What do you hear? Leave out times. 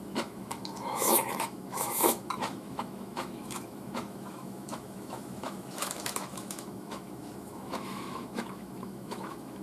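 Close-up eating sounds: chewing, with many light, sharp clicks of chopsticks against a bowl throughout and a few louder bursts.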